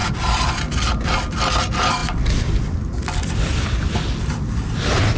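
Paint marker rubbing and scraping along a steel subframe as a cut line is drawn, in a run of short strokes.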